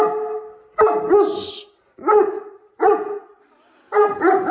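A dog barking at a robot vacuum cleaner: single barks about a second apart, then three in quick succession near the end.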